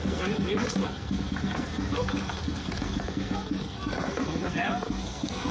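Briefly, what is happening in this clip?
Skateboard wheels rolling on concrete with a steady rough rumble, broken by a few sharp clacks, with voices in the background.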